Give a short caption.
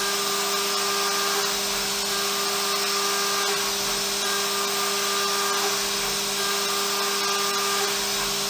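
Haas CNC mill semi-finishing a hardened-steel knife blade bevel with a ball end mill: a steady spindle whine under the hiss of the air blast cooling the cut.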